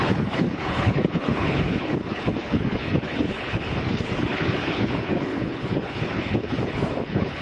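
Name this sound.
jet airliner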